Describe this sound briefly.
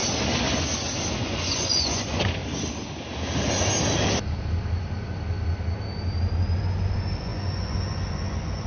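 A freight train passing close.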